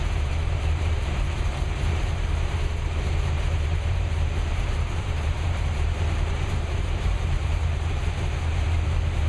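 Carbureted engine with a solid-lifter camshaft, its valve lash just set to 0.014 in hot, idling steadily just after start-up.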